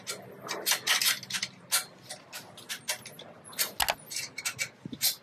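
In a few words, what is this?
spanner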